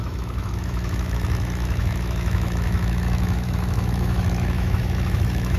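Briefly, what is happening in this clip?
Mahindra tractor's diesel engine running steadily under load as it pulls a soil-laden trolley up a dirt ramp.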